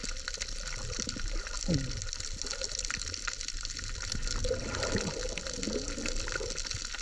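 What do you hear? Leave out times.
Water noise around an underwater camera: a steady rushing wash with a low rumble.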